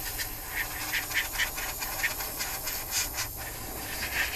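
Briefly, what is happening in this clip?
Gravity-feed airbrush spraying paint: a steady hiss of air broken by several short pauses as the trigger is let off.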